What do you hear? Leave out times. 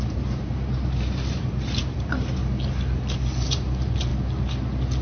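A person eating chicken curry and rice: chewing and mouth sounds with scattered short, sharp clicks, over a steady low hum.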